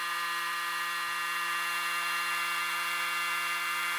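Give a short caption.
Sandblasting cabinet's blast gun firing abrasive at a worn, pitted steel chisel.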